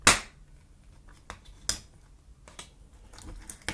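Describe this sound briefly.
Confetti-filled slime being pinched and squeezed by hand, giving sharp snapping pops and crackles at irregular intervals.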